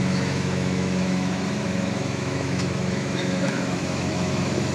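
Steady low mechanical hum with an even hiss, with a few faint clicks.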